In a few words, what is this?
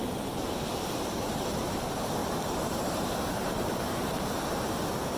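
ocean waves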